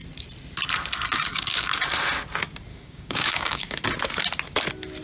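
Plastic bead packet crinkling as it is handled, in two bouts of a second or two each.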